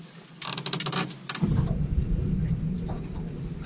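A short rapid run of clicks about half a second in, then from under two seconds in a steady low rumble of wind buffeting the microphone.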